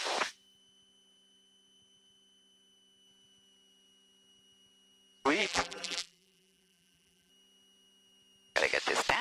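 Headset intercom and radio audio. Short bursts of voice transmissions, the first carrying static, are cut off between times to near silence with only a faint steady electrical hum.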